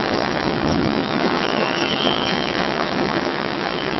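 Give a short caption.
Steady riverside ambience, an even hiss.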